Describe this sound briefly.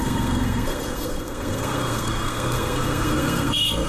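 Motorcycle engine running under way on a rough brick-paved road, heard from the rider's own bike with the other riders' motorcycles just ahead. The engine note steadies.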